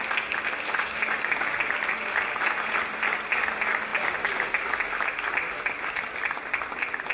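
Applause from a crowd in a sports hall: many hands clapping steadily, dying away at the very end.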